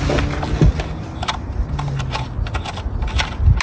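Small metal clicks and taps of a hand-held Allen wrench working the ignition coil hold-down bolts on an engine's valve cover, with a quick burst of louder clicks near the end as the coil is handled.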